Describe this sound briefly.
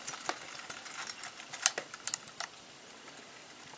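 Fresh pine pieces in a tin-can woodgas stove crackling as they catch, with scattered sharp pops over a faint hiss from the smoky fire.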